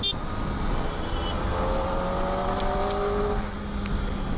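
Kawasaki Ninja ZX-4RR's inline-four engine running under loud wind and road rumble. Its pitch climbs steadily for about two seconds as it accelerates, then drops off. A brief high beep sounds right at the start.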